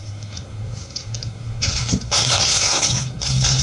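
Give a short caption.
Aluminium foil being crumpled, torn and pressed by hand around a wire armature.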